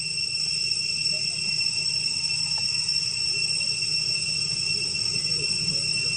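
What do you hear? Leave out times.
Insects droning steadily in the surrounding forest: one high, unbroken tone with no pauses, over a faint low hum.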